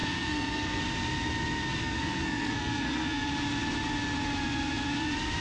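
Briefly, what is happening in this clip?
FPV quadcopter's brushless motors and propellers whining steadily in forward flight, as picked up by the onboard GoPro, with a constant roar of prop wash underneath.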